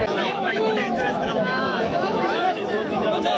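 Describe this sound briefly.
Crowd of spectators shouting and chattering, many voices overlapping at once.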